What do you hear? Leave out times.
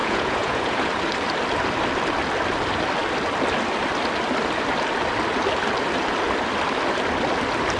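Mountain creek water running steadily over rocks: an even, unbroken rush.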